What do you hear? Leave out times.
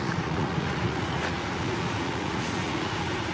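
Diesel trains running at a station platform, mainly a Class 143 Pacer railcar idling: a steady low engine hum.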